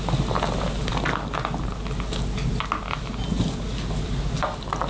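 Scattered soft clicks, taps and rustles of grilled meat and food being handled and laid out by hand, over a steady low hum.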